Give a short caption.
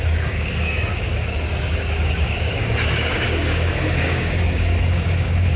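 Steady low outdoor rumble.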